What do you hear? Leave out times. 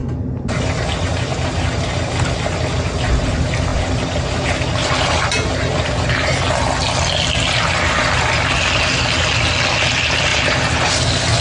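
Ham and bologna frying in bacon grease in a cast iron skillet.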